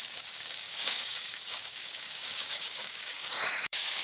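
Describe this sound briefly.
Dry stalks rustling and crackling as they are gathered and handled by hand on a plastic sack, in uneven bursts.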